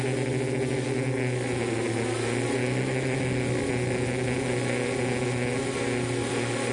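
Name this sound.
drone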